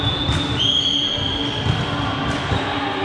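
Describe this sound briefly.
Busy volleyball gym: balls thudding and bouncing against a background of voices in a large hall.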